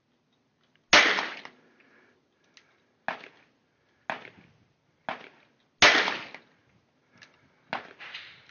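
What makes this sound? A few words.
revolver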